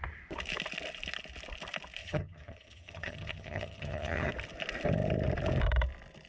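Underwater water noise heard through a diving camera: water rushing and gurgling, with scattered sharp clicks and crackles, and a heavier surge of water noise about four and a half seconds in as the speared fish is lifted.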